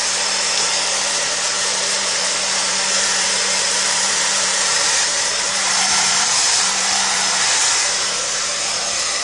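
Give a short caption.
Hair dryer running steadily, a continuous rush of air with a motor hum.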